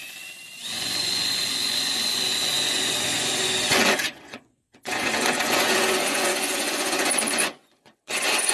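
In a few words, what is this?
hole saw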